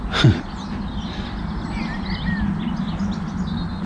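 Several small songbirds singing faintly and continuously in mixed short warbles and chirps, a chorus of warblers such as blackcaps, reed warblers and whitethroats. About half a second in, a short falling sigh close to the microphone stands out above them.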